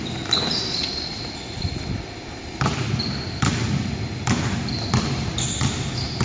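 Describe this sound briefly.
Basketball bouncing on a hardwood gym floor as irregular sharp thuds, with short high sneaker squeaks on the court between them.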